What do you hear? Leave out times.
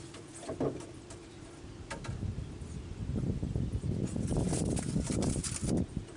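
Chop saw with a fine trim blade making one cut through trim.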